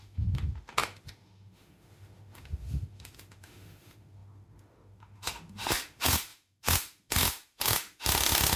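DeWalt DCF911 brushless cordless 1/2-inch impact wrench run in short trigger blips at low speed, its hammer rattling quickly against a socket extension held by hand: six or seven brief bursts from about five seconds in, then one lasting about a second. Before that, light clicks and knocks of the socket and extension being fitted.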